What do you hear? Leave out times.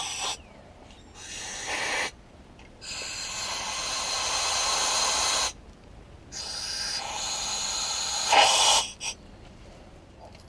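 Compressed-air blow gun hissing as it blasts concrete dust out of drilled anchor holes, with a faint whistle in the blast. It comes in four bursts.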